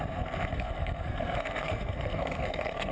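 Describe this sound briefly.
Mountain bike riding fast over a dirt singletrack, heard from a handlebar-mounted camera.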